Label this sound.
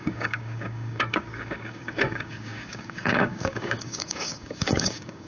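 handling noise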